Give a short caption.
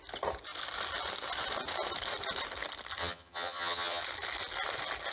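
A small cardboard box of motorcycle brake pads being opened and the pads drawn out of their plastic bag.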